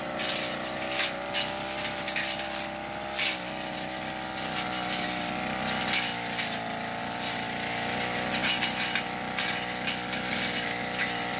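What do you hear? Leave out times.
Backpack brush cutter engine running steadily at high speed while the cutting head slashes through grass and weeds, with many sharp ticks and crackles as it strikes stems.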